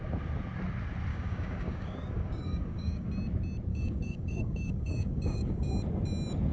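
Strong wind rushing over the microphone in flight, the loudest sound throughout. From about two seconds in, a paragliding variometer gives a rising tone and then a quick run of short high beeps, about three a second, creeping up in pitch. This is the variometer's climb signal for rising air. It ends in a longer held tone.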